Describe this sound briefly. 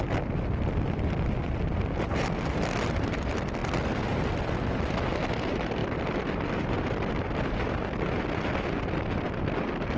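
Wind buffeting the microphone aboard a moving cruise boat, over the steady rush of the boat's engine and water.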